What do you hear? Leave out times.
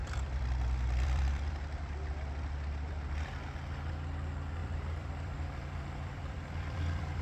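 Antique farm tractor engines idling and running slowly.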